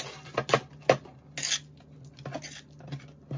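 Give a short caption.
Metal spoon scraping and clinking against a small ceramic bowl while mashing and stirring margarine with minced garlic, in rapid, irregular strokes that grow busier at times.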